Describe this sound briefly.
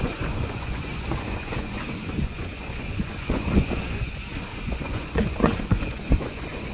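Mountain bike rolling fast down a dirt forest singletrack: tyre noise on earth and leaf litter, wind on the microphone, and the rattle and knocks of the bike over roots and bumps.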